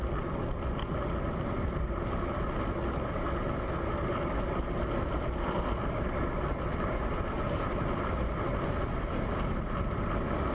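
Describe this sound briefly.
Steady rush of wind noise on the microphone over a running vehicle engine.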